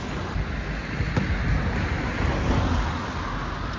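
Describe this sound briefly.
Street traffic noise: a car passing on the road.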